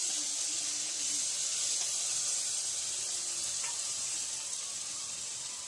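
Ground masala paste sizzling in hot oil in a kadhai: a steady, loud frying hiss.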